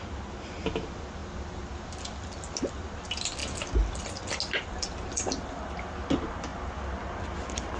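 Lemon juice squirted from a plastic squeeze bottle onto a bowl of ground spices: faint wet drips and splats with small clicks, and a low thump about three and a half seconds in.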